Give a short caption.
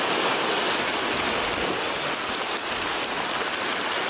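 Sea surf washing against a rocky shore: a steady rush of water that swells and eases slowly.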